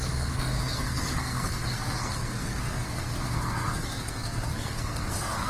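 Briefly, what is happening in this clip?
Outdoor ambience with a steady hiss and small birds chirping.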